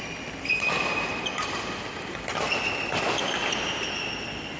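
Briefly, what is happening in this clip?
Badminton rally.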